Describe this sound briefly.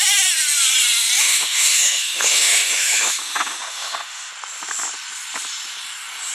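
Twin .26 nitro engines of a Hot Bodies Lightning GTX2 RC monster truck revving up and down as it drives.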